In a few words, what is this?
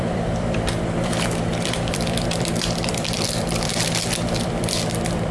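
handling noise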